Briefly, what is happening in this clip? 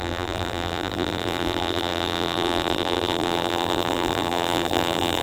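Hannover Stadtbahn tram (Üstra TW 3000, two coupled units) pulling into a stop along the platform. Its rolling and motor noise builds as it comes close.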